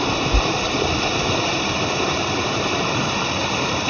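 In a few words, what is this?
creek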